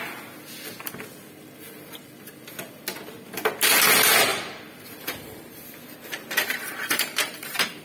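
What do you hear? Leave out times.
Plastic covers of an HP LaserJet P1005 laser printer being unclipped and pulled off by hand: a run of sharp clicks, snaps and clattering plastic.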